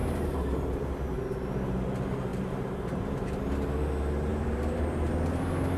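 Toyota FJ40's 15B-T turbo-diesel four-cylinder accelerating hard on a straight. The engine's pitch climbs, with a high whistle rising alongside, and drops sharply near the end as the revs fall or a gear is changed; a shorter climb and drop happens just at the start.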